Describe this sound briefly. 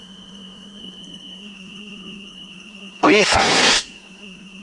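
Headset intercom and radio audio. Short bursts of voice transmissions, the first carrying static, are cut off between times to near silence with only a faint steady electrical hum.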